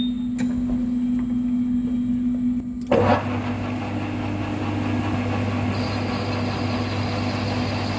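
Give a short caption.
Metal lathe running with a steady hum while turning a small stainless steel part.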